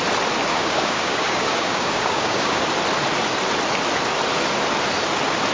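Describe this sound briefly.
Shallow mountain stream rushing over rocks close by: a steady, even rush of water.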